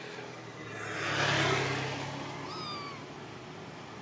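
A vehicle passes: a rush that swells and fades over a low engine hum. Just after it comes a short mewing call that falls in pitch, from an animal, likely one of the monkeys.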